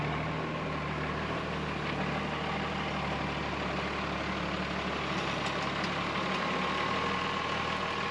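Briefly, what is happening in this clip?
Oshkosh dump truck's Cummins 6BT diesel engine running as the truck is driven, its note shifting in steps. Branches and brush crack and scrape under and against it.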